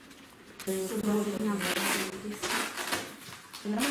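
Indistinct voices speaking in a small room, starting about a second in, with a couple of short rustling hisses mixed in.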